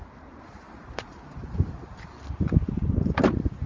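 A Toyota Yaris front door being opened by hand: a click and a dull knock, then a second or so of scuffing and handling knocks, and near the end the latch releasing with one sharp click.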